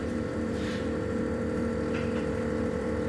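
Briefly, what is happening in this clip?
Hydraulic pump of a concrete compression testing machine running with a steady hum while it loads a concrete specimen, the load still climbing short of failure. A few faint ticks sound over it.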